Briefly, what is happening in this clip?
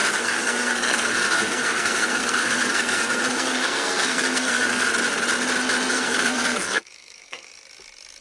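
Bosch K3 electric coffee grinder motor grinding beans with a steady hum.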